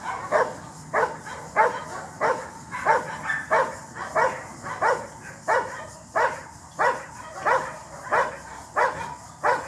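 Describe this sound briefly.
Dog barking steadily and rhythmically at the helper in a hiding blind: the hold-and-bark exercise of IGP protection work.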